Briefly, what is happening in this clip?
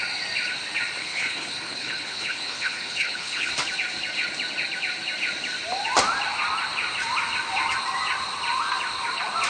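Tropical forest soundscape: a steady high-pitched drone and fast chirring underneath.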